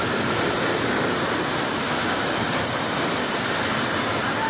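Heavy rain pouring down in a downpour, a steady unbroken hiss.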